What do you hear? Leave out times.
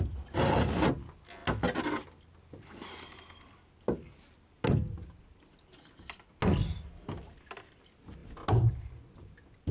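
Irregular knocks and thumps, with rustling and scraping between them, as a person climbs aboard a homemade pedal boat and grabs and shifts its pipes and metal frame.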